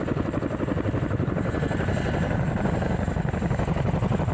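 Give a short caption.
Boeing CH-47 Chinook tandem-rotor helicopters flying in low and hovering, their rotors giving a steady, rapid chop under the high whine of the turboshaft engines.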